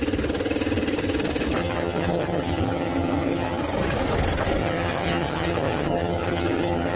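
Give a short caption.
A small utility vehicle's engine running steadily as it drives slowly, keeping pace with a trotting dog.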